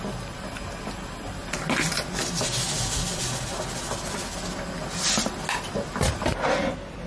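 Utensils click against a dish, then sesame seeds patter softly for a couple of seconds as they are sprinkled by hand over stir-fried pork in a ceramic dish. Several sharp knocks follow about five and a half seconds in.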